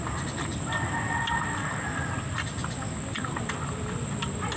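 A rooster crowing in the background: one drawn-out call starting about a second in, over scattered sharp clicks and smacks of eating with the hands close to the microphone.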